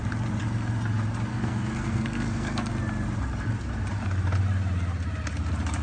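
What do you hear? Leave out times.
ATV engine running while the quad is ridden hard over rough ground, its note rising and falling with the throttle.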